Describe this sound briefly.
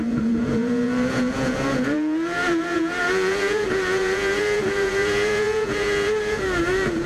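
Kawasaki ZX10-R 1000cc inline-four superbike engine in a Fiat Cinquecento Proto P2 race car, heard from inside the cockpit at race pace.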